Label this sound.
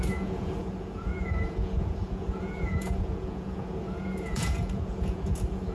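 kitten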